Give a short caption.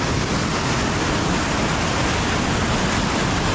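Ocean surf washing up on the beach, mixed with steady wind buffeting the microphone.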